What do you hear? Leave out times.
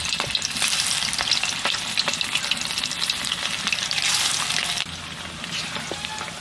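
Batter-coated chicken pakoda pieces deep-frying in hot oil in a metal kadai, a dense sizzling crackle.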